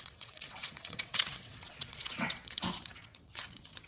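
Foil trading-card pack wrapper crinkling as it is handled and opened, a run of irregular crackles. Two short, low voice-like sounds come about half a second apart near the middle.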